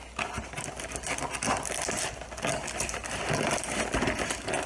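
Packing tape being peeled off a cardboard box by hand and the box handled, giving irregular crackling and rustling with a few sharper crackles.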